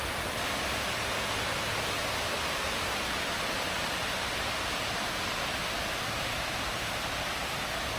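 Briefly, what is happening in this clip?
Waterfall cascading over rocks.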